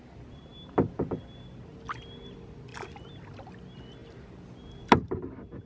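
Bald eagle calling: thin, high, short whistled notes repeating about once a second. Under them come hollow knocks of a paddle against a plastic kayak, three quick ones about half a second in and one sharp, loudest knock about four and a half seconds in.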